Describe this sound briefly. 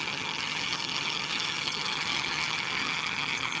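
A tractor's diesel engine running steadily, driving a wheat thresher through a PTO shaft, with the thresher's drum and fan making a higher whine that wavers in pitch above the engine's fast low beat.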